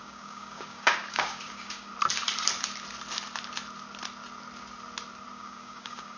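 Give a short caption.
Foil and plastic seasoning packets crinkling and tapping as they are squeezed and shaken out over an instant noodle bowl: scattered sharp clicks and rustles.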